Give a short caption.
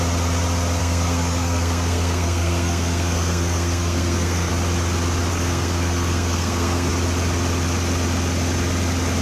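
Steady drone of a single-engine light aircraft's piston engine and propeller in level flight, heard inside the cabin: a loud, even low hum with a few steady higher tones over it.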